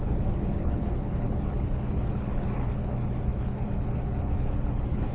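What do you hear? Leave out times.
Interior sound of a MAN Lion's City A20 NL low-floor city bus under way: the engine running steadily over a continuous low road rumble.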